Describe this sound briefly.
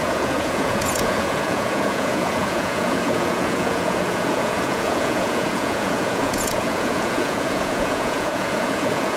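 Mountain stream rushing over rocks, a steady even rush.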